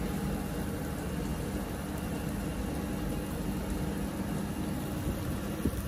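Steady hum and hiss of ventilation fans around a tabletop hotpot, with a small click near the end.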